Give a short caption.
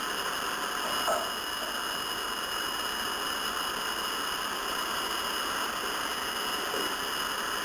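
Hair dryer running steadily.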